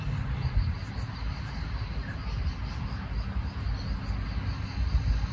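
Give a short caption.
Insects chirping in a fast, even pulse over a steady low rumble.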